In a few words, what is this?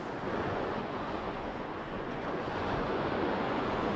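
sea waves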